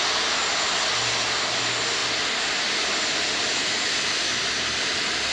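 Jet engines of the Airbus A380 prototype running steadily as the airliner taxis past, a constant even rushing roar.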